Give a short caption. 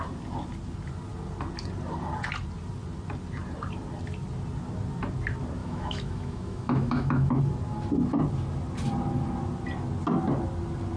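Wooden spoon stirring wet rice in a coated cooking pot, with soft scrapes and light clicks against the pot.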